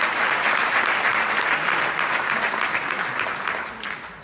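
Audience applauding, dense clapping that thins out and fades away near the end.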